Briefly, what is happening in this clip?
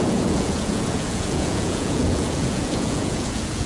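Steady rain with rolling thunder.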